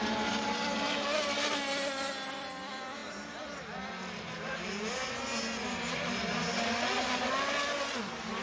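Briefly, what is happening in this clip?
Several radio-controlled racing boats with 26–35cc two-stroke petrol engines running flat out around a circuit, their engine notes overlapping and dipping and rising as the boats pass and turn.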